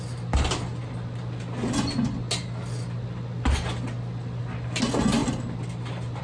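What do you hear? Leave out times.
Kicks landing on a heavy bag: about a dozen separate thuds at uneven spacing, some coming in quick clusters, over a steady low hum.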